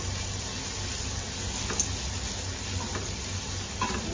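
Sliced red onion, ginger and lemongrass sizzling in hot oil in a stainless steel pot while a wooden spatula stirs them, with a sharp knock about two seconds in.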